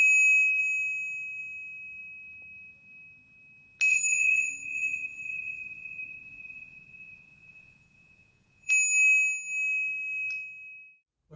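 A small metal bell struck three times, about four to five seconds apart. Each strike rings out with a clear high tone that fades slowly over several seconds.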